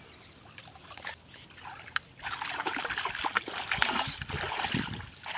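Shallow water sloshing and splashing as legs wade through it. It gets louder and busier about two seconds in.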